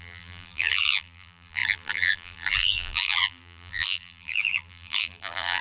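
Rainbow lorikeets calling in a string of short, shrill screeches, about ten of them in quick succession.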